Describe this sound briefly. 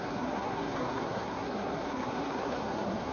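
A steady, even rushing noise with no words over it.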